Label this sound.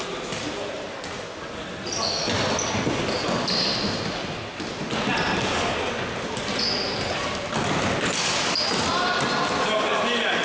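referee whistle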